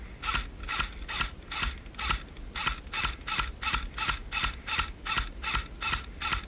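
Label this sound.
airsoft gun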